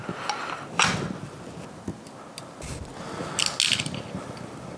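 Metal stator mount bracket being handled and seated onto an outboard engine block. One sharp metal knock about a second in, a few light clicks, and a quick cluster of clinks near the end.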